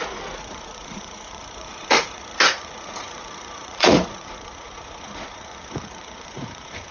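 Three sharp clicks: two about half a second apart, then a louder one about a second and a half later, with a few faint taps after.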